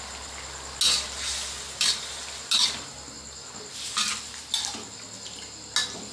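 A metal spatula scraping and knocking against a steel wok as catfish and eggplant in a wet curry sauce are stirred, with about seven sharp scrapes, the loudest near the end, over a faint sizzle.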